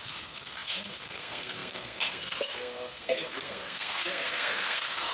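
Vegetables sizzling on a hot steel teppanyaki griddle, the hiss swelling near the end. A metal spatula clinks against the griddle plate once, with a short ring, a little over halfway through.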